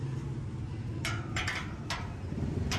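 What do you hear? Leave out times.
A metal bar gate clanking as its latch is worked and it is pushed open: a few sharp metallic clicks and clacks in three short clusters.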